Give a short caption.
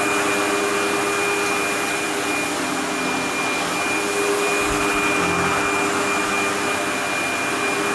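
SEBO XP10 upright vacuum cleaner running over a carpet mat, its motor giving a steady high whine over a rushing noise.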